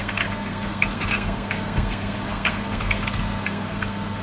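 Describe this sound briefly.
Computer keyboard being typed on in short, irregular runs of faint key clicks, over a steady low hum.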